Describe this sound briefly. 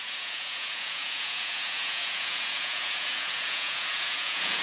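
Steam locomotive venting steam.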